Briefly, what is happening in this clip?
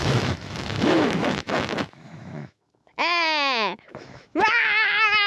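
A child's voice making wordless play noises: a run of breathy, rasping bursts.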